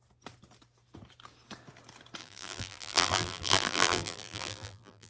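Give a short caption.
Foil wrapper of a Topps Chrome baseball card pack crinkling and tearing as it is opened by hand.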